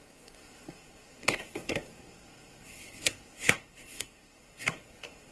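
Hands handling plastic Play-Doh playset pieces and dough: about half a dozen short plastic clicks and rubs, spaced roughly a second apart.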